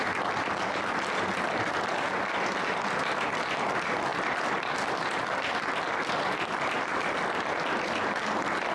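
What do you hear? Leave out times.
Audience applause that breaks out suddenly and keeps up at a steady level.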